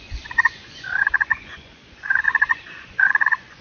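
Ceramic-over-glass turkey pot call in a walnut pot, worked with a striker: four short, soft trills of rapid notes, purrs imitating a turkey.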